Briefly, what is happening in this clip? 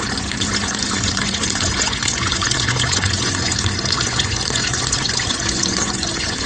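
Steady running water from the turtle pond, with a faint low hum coming and going underneath.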